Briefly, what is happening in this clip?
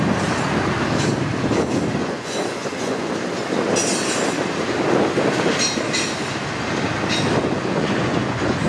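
Norfolk Southern double-stack intermodal freight train rolling past close by: a steady rumble and clatter of wheels on rail, with brief high-pitched wheel squeals now and then.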